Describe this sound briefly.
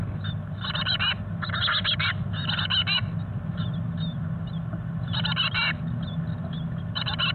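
Chickadee nestlings calling inside a wooden nest box: many short, high chattering calls in bursts.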